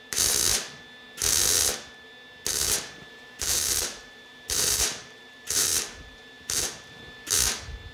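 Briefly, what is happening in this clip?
MIG welder arc on steel exhaust tubing, laid down in short stitches.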